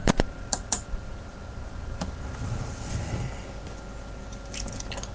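Clicking at a computer: a quick run of about six loud clicks at the very start, then scattered faint clicks with a small cluster near the end, over a faint steady hum.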